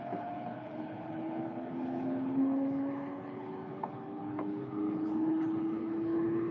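Running sound inside a JR East E233-7000 series motor car: the VVVF inverter and traction motors whine in several tones that slowly rise in pitch as the train gathers speed, over the rumble of the train running. A few sharp clicks come through, about four seconds in.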